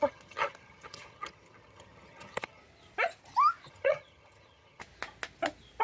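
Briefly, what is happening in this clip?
A dog whining and yelping in a string of short, high cries, some rising in pitch: its excited greeting of its owner coming home. Scattered sharp clicks run between the cries.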